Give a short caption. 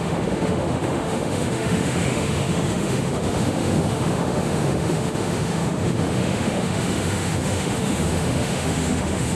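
Steady wind rush over the microphone mixed with a motorcycle engine's hum and tyre noise while riding along a road.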